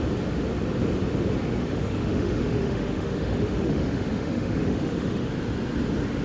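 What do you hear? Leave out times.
Steady low rumble of a moving electric commuter train, heard from inside the passenger car.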